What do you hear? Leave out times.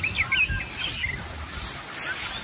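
Small birds chirping: many short, quick high calls, one after another, over a low rumble of wind on the microphone.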